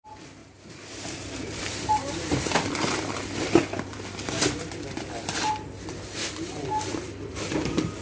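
Supermarket checkout barcode scanner giving about five short single beeps at irregular intervals, over the clatter of goods and a metal shopping trolley being handled at the counter, with a sharp knock about 3.5 s in.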